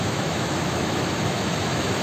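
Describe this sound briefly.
Heavy rain pouring steadily on foliage.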